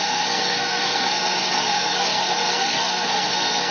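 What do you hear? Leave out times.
Bowl-lift stand mixer running steadily at high speed, its wire whisk beating egg whites and sugar into meringue in a stainless steel bowl.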